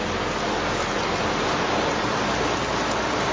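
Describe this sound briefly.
Heavy rain pouring down onto a flooded street, a steady dense hiss.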